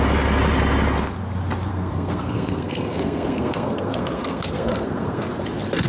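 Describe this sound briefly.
An engine-driven transfer pump runs with a loud rushing hiss as the last water is blown out of the line.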